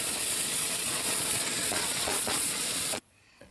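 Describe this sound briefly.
Hamburger patties sizzling on a gas grill over open flames.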